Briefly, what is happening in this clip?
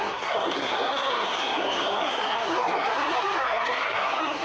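Fight crowd cheering and shouting, many voices overlapping in a steady din.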